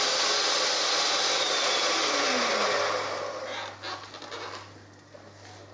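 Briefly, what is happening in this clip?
Electric hand mixer running steadily as it beats egg and sugar in a glass bowl set over simmering water.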